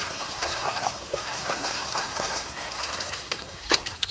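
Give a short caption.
Shallow muddy water splashing and trickling as a person wades through it and moves an aluminium pot in it, coming in uneven surges.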